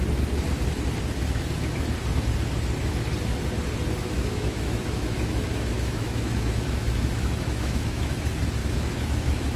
Sound effects > Vehicles
TRNHorn-Samsung Galaxy Smartphone Distant, In Rain Nicholas Judy TDC
A distant train horn in rain.
horn, Phone-recording, train